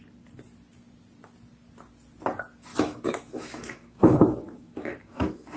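Short, irregular bumps and rustles from a person signing close to the microphone, hands and body moving. They start about two and a half seconds in and the strongest comes a little past the middle.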